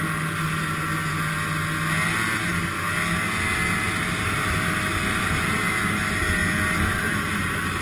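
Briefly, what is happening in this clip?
Polaris snowmobile engine running under way.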